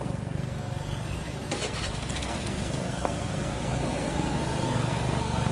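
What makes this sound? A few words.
engine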